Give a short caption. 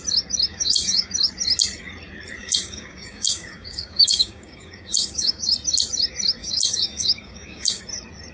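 Zitting cisticola singing.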